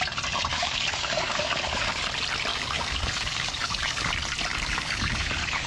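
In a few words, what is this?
deep frying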